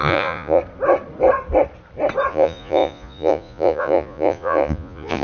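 A dog barking rapidly and repeatedly, about four or five short barks a second, with a brief pause about two seconds in.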